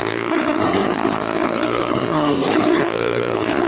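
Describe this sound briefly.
Kawasaki KLX dirt bike with a 177 cc stroker kit, its single-cylinder four-stroke engine heard close up from on board, revving up and backing off over and over as it is ridden hard. The pitch keeps climbing and falling, with brief drops in level as the throttle is shut.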